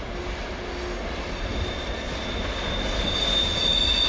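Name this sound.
train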